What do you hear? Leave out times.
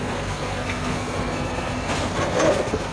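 Track-renewal work train's machinery running steadily.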